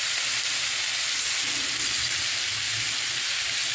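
Cabbage and vegetables frying in a cast-iron skillet: a steady sizzle.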